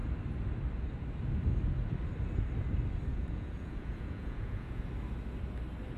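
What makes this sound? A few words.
outdoor ambience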